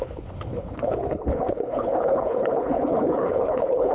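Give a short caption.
Muffled underwater water noise recorded with the camera held below the surface: a steady gurgling rush that swells and dips, with faint scattered crackles.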